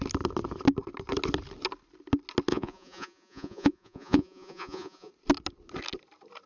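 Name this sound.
handling noise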